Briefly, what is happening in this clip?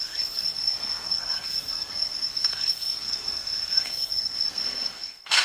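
A singing insect trilling steadily on one high pitch.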